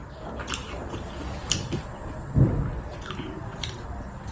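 A person chewing food close to the microphone, with light clicks of fingers mixing rice on a plate. A soft thump comes about two and a half seconds in.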